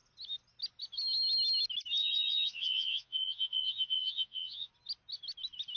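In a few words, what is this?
songbird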